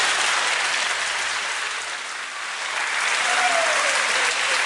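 Audience applauding. The clapping eases off about two seconds in and swells again a second later, with a brief falling voice call over it just after the middle.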